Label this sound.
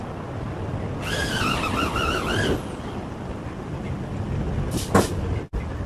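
power drill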